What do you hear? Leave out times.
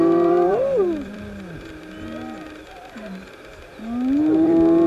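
A clan of spotted hyenas calling while mobbing lions at a kill.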